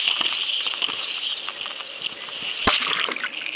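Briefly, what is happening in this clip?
Surf water churning around a submerged underwater camera: a steady fizzing hiss of bubbles and turbulence.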